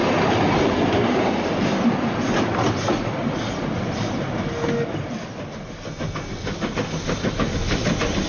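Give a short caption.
Wooden carriages of a narrow-gauge steam train rolling close past, wheels clattering over the rail joints, with two brief wheel squeals.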